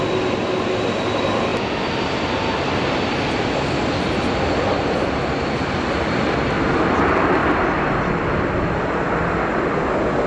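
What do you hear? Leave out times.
Boeing 747-400 freighter's four jet engines running at taxi power: a steady rumble and roar with a high, steady whine.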